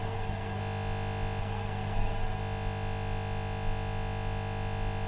Kaunas, Lithuania, near Kaunas castle - Electrical box
Very close proximity recording of an electrical power grid box. Sharp humming sounds are shifting a little bit in irregular intervals; some background noise from a nearby construction site, people walking by can be heard as well. Recorded with ZOOM H5.